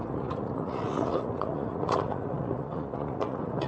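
A person chewing food with the mouth close to the microphone, with a few short, sharp clicks scattered through.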